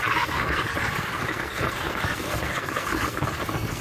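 Small speedboat under way at speed: a steady rush of wind and water with the boat's motor running.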